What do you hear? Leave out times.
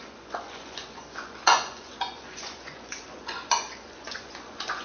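Metal spoon clinking and scraping against a ceramic rice bowl while eating, in short irregular clicks with a few louder knocks.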